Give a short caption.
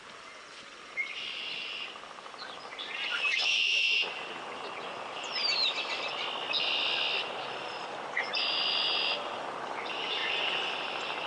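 Red-winged blackbirds singing.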